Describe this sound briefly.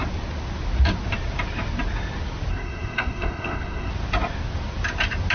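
Scattered light clicks and taps of an Allen wrench tightening the Allen-head screws of a TV wall-mount bracket.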